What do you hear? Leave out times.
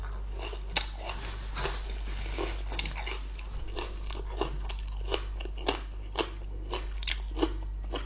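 Close-miked chewing and crunching of spicy green papaya salad and raw greens: a continuous wet, crisp crackle of bites, with a few louder crunches along the way.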